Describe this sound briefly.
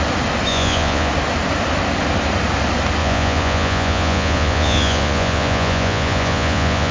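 Freight train of loaded hopper cars rolling across a high steel trestle bridge, a low rumble under a steady rushing noise.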